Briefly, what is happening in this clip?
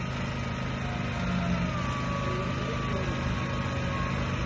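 A 2 kW petrol generator running steadily, powering an electric sugarcane juice machine as cane stalks are fed through its crushing rollers.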